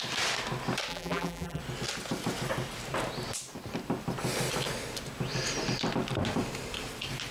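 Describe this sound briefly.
Plastic vacuum packaging crinkling and tearing as it is cut open and peeled off a large raw pork loin. The rustling is irregular, with a few sharper snaps.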